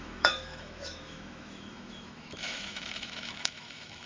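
A sharp metallic clink against a stainless steel pot about half a second in, ringing on briefly, then a softer knock. Near the end comes a short hissing rustle and another light click as small ingredients go into the oil in the pot.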